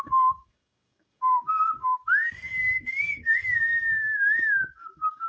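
A person whistling: a few short notes, then a long note that slides up high and wavers slowly back down.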